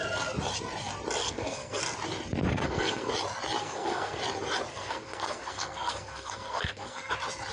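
Metal spoon scraping and stirring a dry, crumbly flour batter in a plastic bowl, in quick irregular strokes: the waffle batter is being mixed by hand without a mixer. A louder knock comes about two and a half seconds in, and a smaller one near the end.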